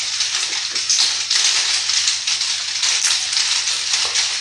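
A person chewing a mouthful of pizza: faint, irregular crackly crunches and mouth sounds.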